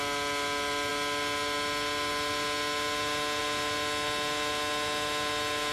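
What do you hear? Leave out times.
Mercedes 3.0-litre V10 of a 2004 McLaren Formula One car at full throttle, heard onboard with a high, steady note.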